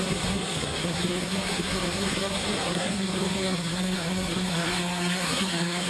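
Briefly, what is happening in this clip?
Electric motors and propellers of a Darley Stinger multirotor drone humming in flight, their pitch stepping up and down as the throttle changes.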